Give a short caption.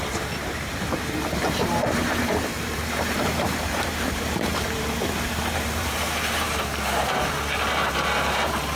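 Jeep Wrangler Rubicon engine running at low speed under load as it crawls up a rock ledge, with a few sharp knocks from the tyres and chassis on the rock.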